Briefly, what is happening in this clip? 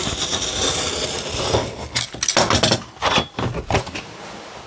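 Craft knife blade drawn along a steel ruler, cutting through heavy paper on a cutting mat.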